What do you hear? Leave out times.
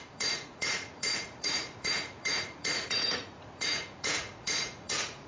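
Hammer blows on hot lawn-mower-blade steel over an anvil, forging the kukri blade into shape.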